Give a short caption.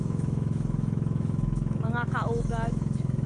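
Motorized outrigger boat (bangka) engine running steadily under way, a loud low drone.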